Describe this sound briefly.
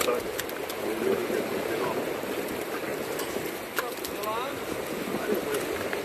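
Steady wash of wind and surf against the rocks of a jetty, with people's voices in the background and a few brief rising calls.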